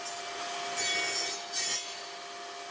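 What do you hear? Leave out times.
Table saw running with a steady motor whine, its blade cutting through wooden boards in a series of short passes, each cut a brief loud burst.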